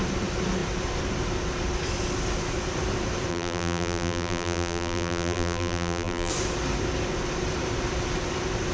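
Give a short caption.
R62A subway train running, heard from inside the front car: a steady rumble of wheels on rail over a constant hum.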